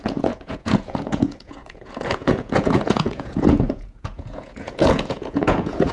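A cardboard shipping box being opened: a box cutter slicing along the packing tape, then the flaps pulled apart, giving a run of irregular scrapes, crackles and rustles.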